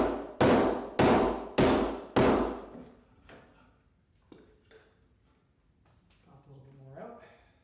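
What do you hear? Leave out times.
A wooden mallet strikes a chisel chopping out a bridle joint slot in a four-by-four timber rafter.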